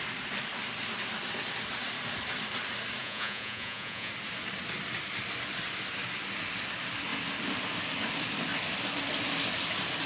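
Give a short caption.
Plarail Advance toy trains running on plastic track: a steady whirring of their small battery motors and gears, with the wheels rattling along the track.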